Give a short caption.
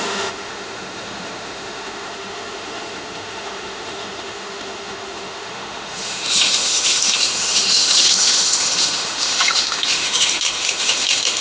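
Flour-coated chicken pieces sizzling and crackling as they deep-fry in hot oil in a wok.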